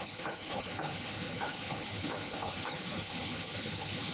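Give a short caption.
Shredded cabbage, carrot, onion and green chilli sizzling in oil in a non-stick kadai, with ginger-garlic paste just added, while a spatula scrapes and stirs them.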